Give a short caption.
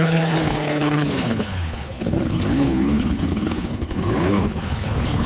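Several enduro dirt bike engines revving up and down in repeated bursts, as bikes are worked up a steep, rocky climb under load.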